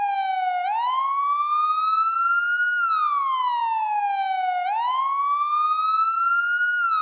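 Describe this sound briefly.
Police car siren wailing.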